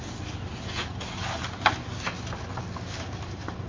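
Scissors snipping through construction paper in short, irregular cuts with some paper rustling, one snip sharper than the rest a little before the middle, over a low steady room hum.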